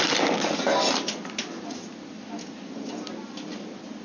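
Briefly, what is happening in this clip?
A clear plastic bag of metal bolts being handled and shaken.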